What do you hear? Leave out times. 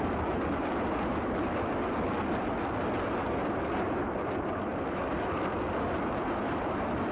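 Truck-mounted multiple rocket launchers firing rocket salvos.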